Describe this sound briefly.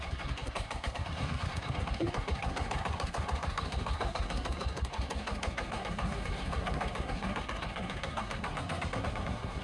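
Single-cylinder diesel engine of a three-wheeled công nông dump truck running with a rapid, even knocking beat, steady throughout.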